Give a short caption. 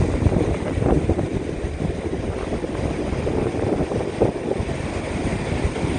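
Ocean surf washing on a beach, with wind rumbling on the microphone; a steady noise that swells and eases.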